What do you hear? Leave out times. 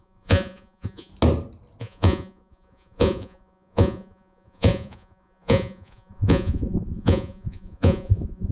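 Round carving mallet striking a letter-cutting chisel into stone as Roman numerals are cut.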